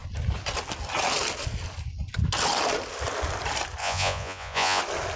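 Wet cement slopped from a metal bucket onto a concrete lid and spread with a trowel, in a few separate swishing, scraping strokes.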